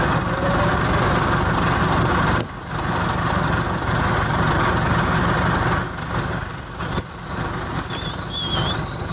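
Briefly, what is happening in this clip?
Farm tractor's diesel engine running, a steady low rumble.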